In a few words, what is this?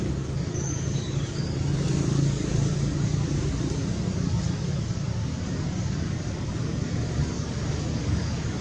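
ambient noise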